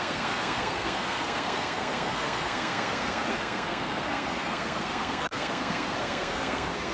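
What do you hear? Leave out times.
Stream water rushing, a loud, steady, even rush.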